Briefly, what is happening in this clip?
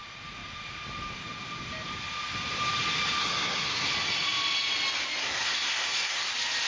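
Airbus A321neo jet engines at takeoff power during the takeoff roll.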